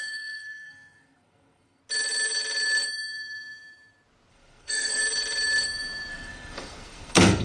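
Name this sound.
telephone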